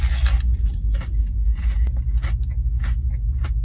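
Biting into and chewing a fried chicken sandwich with very crunchy breading: a run of short, irregular crunches close to the mouth, over a low steady hum.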